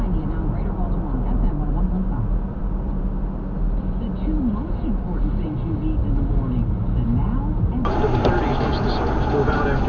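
Steady road and engine rumble inside a car cabin, with a car radio's talk voices faint under it. About seven and a half seconds in, the sound changes abruptly to a brighter, noisier road rumble.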